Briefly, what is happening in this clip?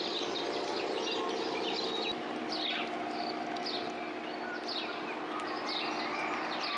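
Wild house sparrows chirping busily, a rapid stream of short chirps, over a steady low hum.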